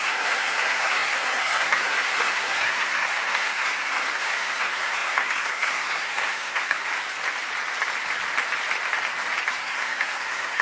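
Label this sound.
audience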